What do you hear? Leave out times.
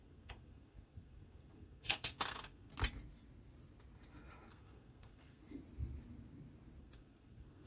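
Small plastic clicks and taps from handling a screwdriver and the parts of a 1:8 scale model car.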